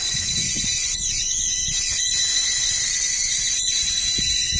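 Home-built Don Smith high-voltage coil circuit running, its spark gap and power inverter giving a steady high-pitched electrical hiss and whine with thin constant tones, over a low rumble.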